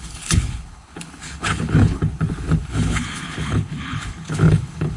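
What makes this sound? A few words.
tape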